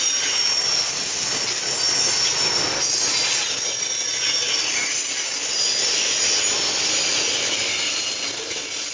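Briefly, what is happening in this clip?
Double-stack intermodal container cars rolling past at close range: a steady rush of steel wheels on rail, with thin, high wheel squeals that waver in pitch.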